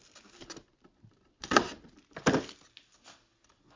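A cardboard collectibles box being handled on a table: faint rustles, then two short, sharp scuffs a little under a second apart near the middle.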